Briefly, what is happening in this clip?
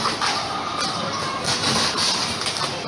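Cardboard shipping box being opened by hand.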